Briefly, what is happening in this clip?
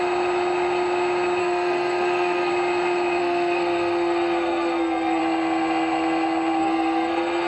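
Electric brushless motor (3648, 1200 KV) spinning a 9x6 pusher propeller on an X-UAV Talon model plane in flight, a steady loud whine.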